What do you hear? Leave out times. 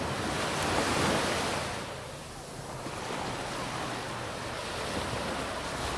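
Sea waves breaking and washing up a sandy beach.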